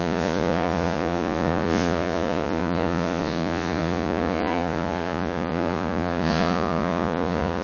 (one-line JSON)
{"title": "Juan Nepomuceno, Villa del Juncal, León, Gto., Mexico - Caminando por el interior del centro comercial Plaza Mkdito.", "date": "2021-11-01 14:06:00", "description": "Walking inside the Plaza Mkdito shopping center.\nThere are several shops of all kinds and places to eat.\nI made this recording on November 1st, 2021, at 2:06 p.m.\nI used a Tascam DR-05X with its built-in microphones.\nOriginal Recording:\nType: Stereo\nCaminando por el interior del centro comercial Plaza Mkdito.\nHay varias tiendas de todo tipo y lugares para comer.\nEsta grabación la hice el 1 de noviembre de 2021 a las 14:06 horas.\nUsé un Tascam DR-05X con sus micrófonos incorporados.", "latitude": "21.15", "longitude": "-101.69", "altitude": "1822", "timezone": "America/Mexico_City"}